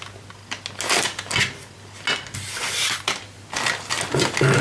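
Plastic model-kit sprues being handled and moved: a scattering of light clicks and knocks mixed with short rustles of plastic.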